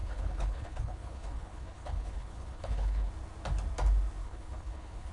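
Computer keyboard keys clicking at an irregular pace as a password and a short captcha code are typed, a handful of separate keystrokes, some with a low bump.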